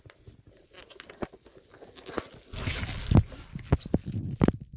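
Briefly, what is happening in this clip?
Handling of a shrink-wrapped iPhone X box: scattered taps and clicks of fingers on the box.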